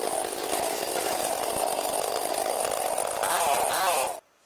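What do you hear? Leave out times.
Chainsaw running at high revs while cutting a felled tree, its engine note wavering.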